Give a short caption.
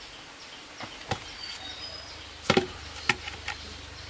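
Scattered wooden knocks and taps as bamboo poles and timber are handled and set against a brick wall, with birds chirping now and then.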